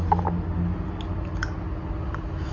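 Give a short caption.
A fork scraping and clicking against the inside of a paper cup of Samyang cheese hot chicken ramen as the noodles are stirred and lifted, in many short irregular taps and scrapes.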